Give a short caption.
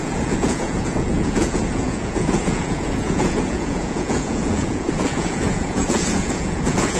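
A passenger train running at speed, heard from inside a coach at an open window: a steady rumble of wheels on rails with frequent sharp clicks as the wheels pass over rail joints.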